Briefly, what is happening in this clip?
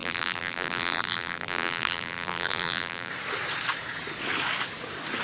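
Water rushing steadily, a continuous hiss broken by frequent brief louder splashy bursts.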